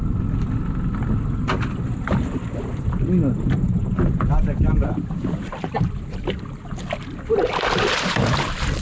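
A hooked fish splashing at the water's surface for about a second and a half near the end, as it is hauled up on a hand line beside the boat. A steady low rumble runs underneath.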